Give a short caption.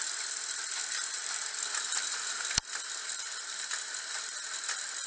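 Rows of belt-driven screw-making machines running in a workshop: a steady, dense metallic clatter and rattle.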